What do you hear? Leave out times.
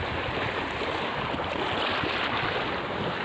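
Choppy sea water washing and splashing against the rocky shoreline in a steady wash, with wind buffeting the microphone.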